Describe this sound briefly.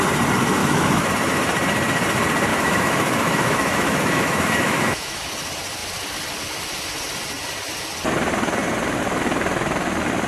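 MV-22B Osprey tiltrotors running on the flight line: a loud, steady rush of proprotor and turbine noise.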